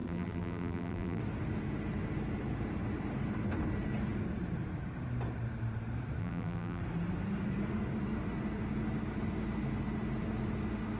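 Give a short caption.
Garbage truck's diesel engine idling.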